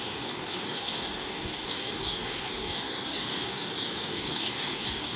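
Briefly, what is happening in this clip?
Outdoor bush ambience: a steady low rumble under a high, rapidly pulsing trill from a small unseen creature.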